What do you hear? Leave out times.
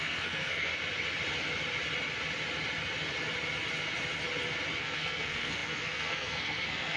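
Band sawmill running steadily as its blade rips through a mahogany beam: a continuous, loud machine noise with the blade's hiss through the wood.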